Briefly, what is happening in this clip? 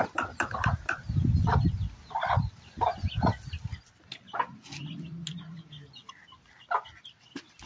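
Chickens clucking while a flock of hens and chicks feeds on scattered grain, with many short pecking taps.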